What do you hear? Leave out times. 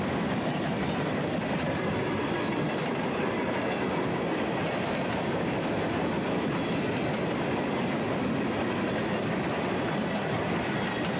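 Freight train of steel gondola cars rolling steadily past, its wheels clattering and rumbling on the rails.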